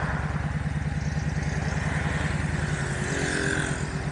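Motorcycle engine running steadily, its even firing pulses continuous throughout.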